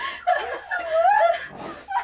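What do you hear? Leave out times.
Two women laughing and shrieking.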